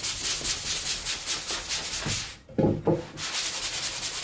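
A sanding sponge rubbed by hand in quick back-and-forth strokes, several a second, over a wooden scooter deck. The strokes stop briefly a little past halfway, where a short, louder sound is heard, and then resume.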